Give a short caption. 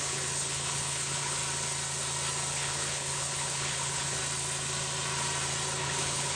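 High-pressure water jet from a twin-headed turbo lance blasting block paving: a steady hiss over the constant hum of the pressure washer's engine running.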